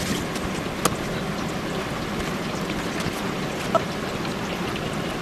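Steady rushing background noise, like running water, with two light taps on a plastic cutting board as raw tuna blocks are handled, about half a second in and again about three and a half seconds in.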